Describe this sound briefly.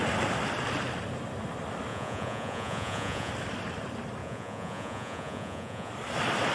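Ocean surf breaking and washing in.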